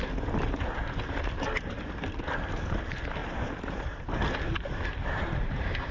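Deviate high-pivot mountain bike ridden fast over rocky, rooty trail: dense rumble of knobby downhill tyres on stone with repeated clattering knocks from the chain and suspension, and wind buffeting the microphone. The sound cuts off abruptly near the end.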